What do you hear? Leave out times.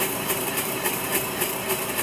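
A homopolar motor running: a copper wire spins around a C battery standing on neodymium magnets, its ends brushing the magnets on every turn in a fast, even rattle.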